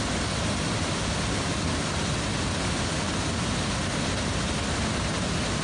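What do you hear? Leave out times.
Water pouring over a wide, low river waterfall: a steady, unbroken rush of falling water.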